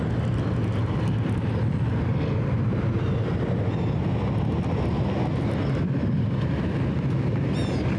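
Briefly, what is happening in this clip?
Wind buffeting the camera microphone: a steady, loud low rumble.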